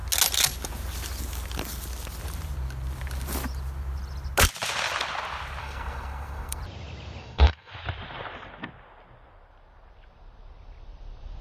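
12-gauge shotgun firing a 00 buckshot load: one loud report about four and a half seconds in, its echo dying away over the next second or two, and a second report about three seconds later. A couple of sharp clicks come about half a second in.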